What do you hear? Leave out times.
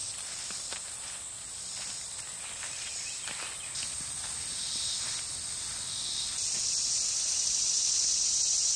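A steady, high-pitched insect chorus in a summer garden.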